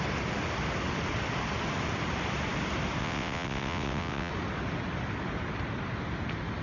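Steady rushing of a river in flood spilling over its bank, a constant hiss-and-roar of fast water. The hiss softens a little about three and a half seconds in.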